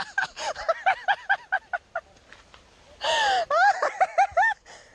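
A person laughing hard in quick, breathy bursts. About three seconds in comes a short shriek that falls in pitch, and then the laughter picks up again.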